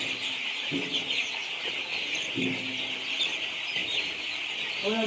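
Hundreds of ten-day-old broiler chicks peeping together, a dense steady chorus of short high chirps. A few short, lower voice-like sounds come through, the longest and loudest near the end.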